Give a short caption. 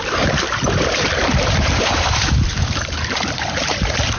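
Water splashing and sloshing as dogs, a Newfoundland puppy among them, wade through shallow river water.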